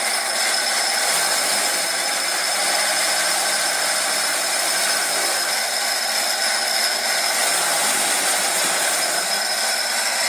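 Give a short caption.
Electric chaff cutter running under load, chopping straw and blowing the chaff out of its discharge chute: a steady high whine over a loud, even rushing noise.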